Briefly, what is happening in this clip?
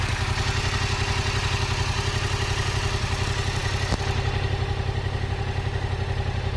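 Yamaha MT-07 (FZ-07) 689 cc parallel-twin engine idling steadily, without revving.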